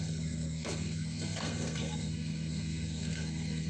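Minced meat sizzling in oil in a steel pot while a ladle stirs it, with a couple of short ladle knocks against the pot about one and one and a half seconds in. It is the browning stage on high heat, after the mince has released its oil. A steady low hum runs underneath.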